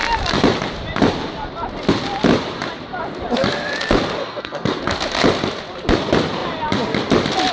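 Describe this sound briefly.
Fireworks display.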